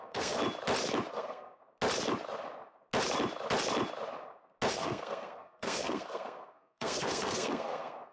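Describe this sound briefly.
A Daniel Defense MK18 short-barrelled 5.56 AR pistol fires about a dozen rapid strings of several shots each of .223 steel-case ammunition. There are short pauses between the strings, and each shot rings out with an echo.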